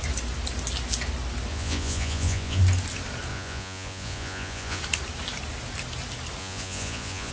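Ring-tailed lemurs chewing, faint small clicks and smacks scattered throughout, with a single dull low thump about two and a half seconds in.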